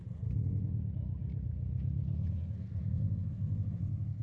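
A car engine running steadily at idle with a deep, loud exhaust rumble.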